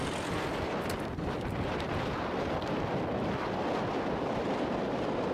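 Strong wind buffeting the camera's microphone: a steady, loud rushing rumble with no break.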